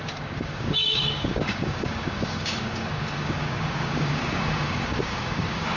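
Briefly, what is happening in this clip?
Road traffic heard in the background.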